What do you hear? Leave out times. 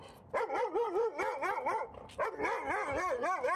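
A dog barking excitedly in quick, high-pitched barks that rise and fall, in three runs with short breaks between.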